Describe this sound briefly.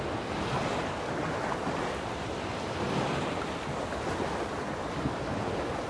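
Sea waves washing onto a beach.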